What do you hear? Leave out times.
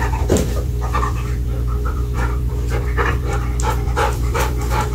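Dog panting faintly in quick, uneven breaths during a scent search, typical of a dog that is tiring.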